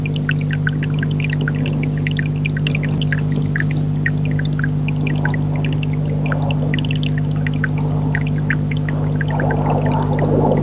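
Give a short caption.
Water trickling and splashing into a small rocky garden pond, with many small drips, over a steady low hum.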